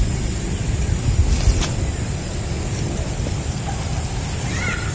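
Open-field ambience: a steady high insect hum over a low rumble, with a faint click about two seconds in and a short chirp near the end.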